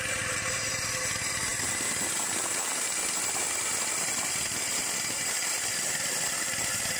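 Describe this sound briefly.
Caterpillar 424B backhoe loader's diesel engine running steadily as the machine moves.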